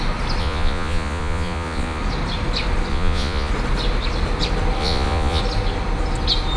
中山區行政里, Taipei City - Morning at the corner
Morning at the corner, Traffic Sound, Birds singing
Binaural recordings